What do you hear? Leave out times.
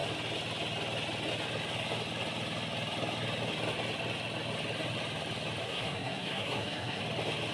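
Kubota-engined corn sheller running steadily while ears of corn are fed in. A constant engine hum sits under the dense rattling rush of the threshing drum shelling the cobs.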